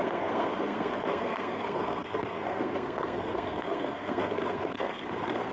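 Steady rustle and hiss on a police officer's wireless microphone as he walks up to a stopped car, with a single sharp click about two seconds in and a quick run of sharp knocks or footsteps near the end.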